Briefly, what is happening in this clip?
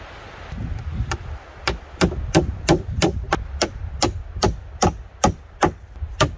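Hammering on wooden roof planks.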